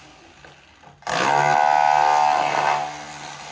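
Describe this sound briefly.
Electric angle grinder working the tiled stair treads. Its whine dies away.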